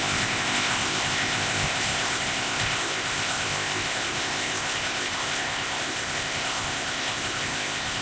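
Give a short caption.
Steady rain falling on banana plants, an even, unbroken hiss of rainfall.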